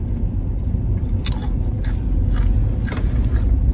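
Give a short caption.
Close-up chewing and biting of crispy fried fast food, over the steady low hum of a car interior.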